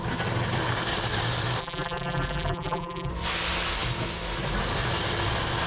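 Domestic sewing machine running, stitching a quilted fabric panel. It stops briefly about three seconds in, then runs again.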